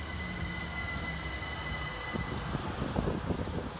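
Southern Class 377 Electrostar electric train moving, with a steady high whine and a low hum that fade, then a run of low rumbling knocks in the second half.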